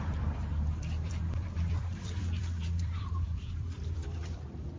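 Small dog on a leash whimpering briefly about three seconds in, over a steady low rumble and light clicks.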